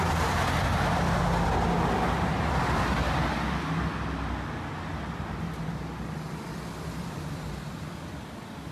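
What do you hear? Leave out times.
Cars passing on a nearby street.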